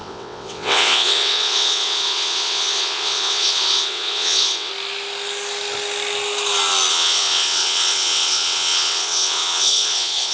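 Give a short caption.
Handheld power grinder working metal.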